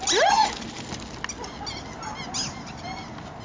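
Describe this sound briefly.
Small dog giving short, high-pitched excited yips and whines while chasing in play.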